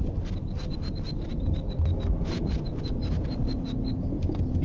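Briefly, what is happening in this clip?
Hands rolling a log of fekkas dough back and forth on a countertop.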